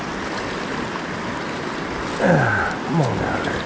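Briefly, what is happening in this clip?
Steady rush of a shallow river flowing fast over riffles.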